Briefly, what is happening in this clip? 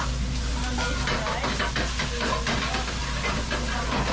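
Food sizzling in a frying pan on a gas stove while a utensil stirs it, with quick repeated scrapes and clacks against the pan over a steady frying hiss.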